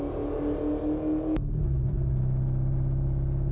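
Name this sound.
car engine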